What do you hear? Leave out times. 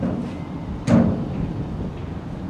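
Low steady rumble of an approaching Irish Rail 201 class diesel locomotive.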